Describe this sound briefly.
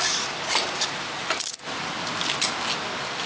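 Steel hand tools, sockets and a spring compressor clinking and clattering against a coil spring and strut on a concrete floor, in many short, sharp metallic clinks.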